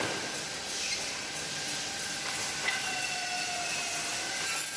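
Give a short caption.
SEMAC SM-200-4CNC double-end CNC tenon milling machine running, its cutter spindles whining at several steady pitches as the two heads mill tenons on wooden pieces.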